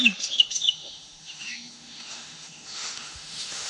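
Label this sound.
bird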